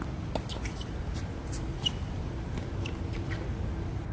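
Tennis ball hits and bounces during a rally on a hard court: a few sharp pops, the clearest about half a second and two seconds in, over a steady low rumble.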